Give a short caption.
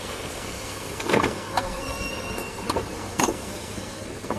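A handful of sharp metal knocks and clatters as the unbolted Hyundai i10 A/C compressor is handled and shifted loose in the engine bay, over a steady low hum.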